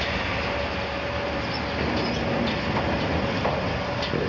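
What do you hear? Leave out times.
Liebherr 974 demolition excavator tearing apart the sheet steel of a double-walled oil tank with its jaws: continuous crunching, scraping and grinding of metal with short metallic squeals and clanks, over the running diesel engine and hydraulics.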